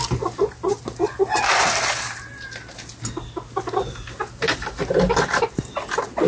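Silkie chickens clucking softly as they come out of their coop, while the coop's wooden door is swung open, with a scrape about one and a half seconds in.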